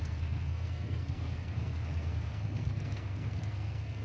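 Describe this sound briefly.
Steady low drone of a car's engine and tyres heard from inside the cabin while driving slowly on wet pavement.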